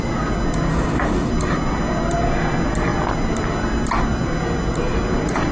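Several faint, sharp clicks of a computer mouse, spaced about a second apart, over quiet room tone, as straight lines are clicked and dragged in a paint program.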